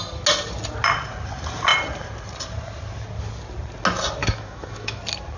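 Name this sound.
spoon and pot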